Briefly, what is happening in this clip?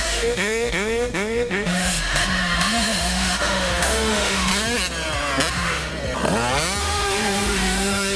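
KTM 125 SX single-cylinder two-stroke motocross engine revving hard under a rider, its pitch rising and falling with every throttle blip and gear change.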